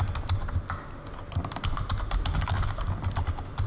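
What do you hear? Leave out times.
Typing on a computer keyboard: a run of irregular keystrokes.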